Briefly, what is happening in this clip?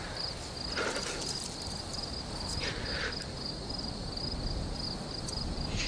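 Crickets chirping steadily in a fast, even high-pitched pulse, a night-time ambience.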